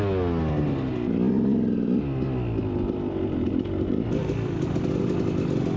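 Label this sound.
dirt bike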